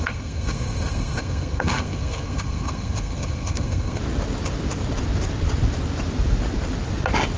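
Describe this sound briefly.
Steel cleaver chopping fresh coriander on a wooden log chopping block.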